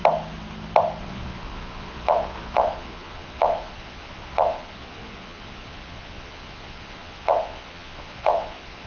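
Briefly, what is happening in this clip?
Lichess online chess board's move sounds: about twenty short wooden knocks, one for each move, coming at an uneven quick pace as both players move rapidly in a bullet game.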